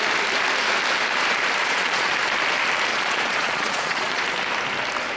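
Audience applauding, the clapping slowly fading away.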